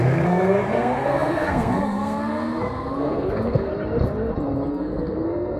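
Drag-race cars launching off the start line and accelerating hard away, the engine note rising through the gears and dropping at upshifts about one and a half and four and a half seconds in.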